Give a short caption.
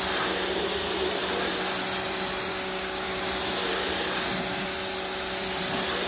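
Pressure washer running steadily: its motor and pump hum without a break while the spray hisses, rinsing soap foam off a car.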